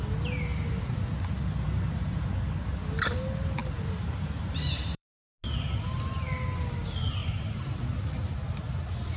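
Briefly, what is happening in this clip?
Outdoor ambience: a steady low rumble with several short animal calls over it, high chirps falling in pitch and a few lower arched calls.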